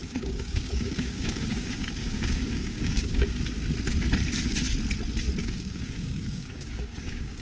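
YT Capra mountain bike being ridden on a dirt trail: a steady rumble of wind and tyres at the camera, with scattered rattling clicks from the chain and frame over rough ground, getting quieter over the last two seconds.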